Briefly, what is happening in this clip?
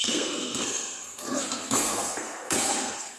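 Basketball game sounds on an indoor court: a ball bouncing again and again.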